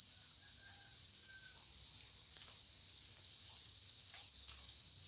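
A steady, high-pitched chorus of many farmed crickets chirping together in their rearing pen, an unbroken shrill with no pauses.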